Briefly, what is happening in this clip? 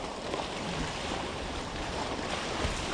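River whitewater rushing in a steady, loud noise, mixed with wind buffeting the microphone.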